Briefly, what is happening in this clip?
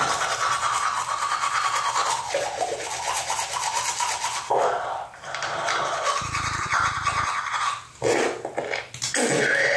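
A manual toothbrush scrubbing teeth: a steady, fast back-and-forth brushing scrape.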